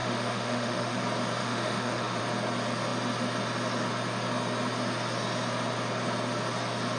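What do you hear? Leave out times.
Corded electric hair clippers running with a steady buzz as they cut hair at the back of the head.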